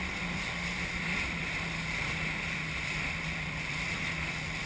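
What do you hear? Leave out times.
Jet ski engine running steadily at speed, with rushing water and wind over the microphone.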